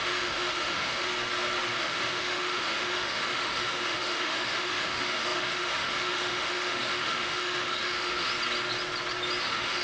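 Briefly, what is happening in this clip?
Craftsman drill press running slowly, about 150 RPM, driven by an added 1/3-horsepower sump pump motor through a 4-to-1 belt reduction, its 3-inch hole saw cutting into half-inch plywood: a steady motor hum with the saw's cutting noise.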